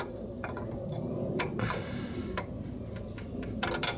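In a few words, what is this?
spanner wrench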